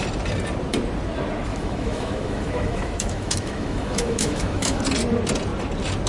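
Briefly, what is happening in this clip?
Railway station ambience.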